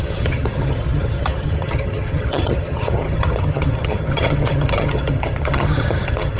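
Scattered small clicks and taps from hands working a refrigerator-board test kit's plugs and switches, with one louder click about two and a half seconds in and a quick run of clicks a little later. A faint steady hum underneath.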